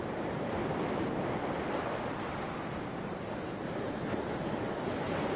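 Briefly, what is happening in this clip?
Ocean surf breaking and washing up the sand in a steady swelling and ebbing rush.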